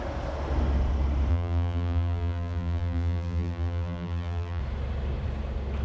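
Big-block Chevrolet V8 of a 1990 Fleetwood Bounder motorhome running steadily with a low, even exhaust rumble. The exhaust is sealed and much quieter, its leaking donut gaskets just replaced with new gaskets, springs and nuts.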